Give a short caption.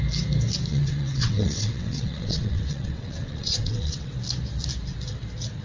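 Kitten eating from a foil packet held in the hand: faint, irregular small clicks of chewing and licking, over a low steady hum.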